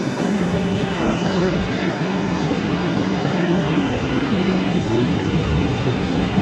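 Kolkata Metro train running through an underground station: a steady rumble of wheels on rail with a steady low hum, and faint high-pitched squeal from the wheels.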